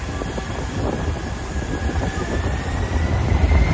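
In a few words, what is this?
aircraft engine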